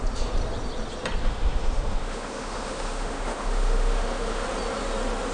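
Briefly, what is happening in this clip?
Honeybees buzzing in a steady hum around opened hives while frames covered in bees are lifted out, with bursts of low rumble. Short high chirps, like small birds, come in the first part.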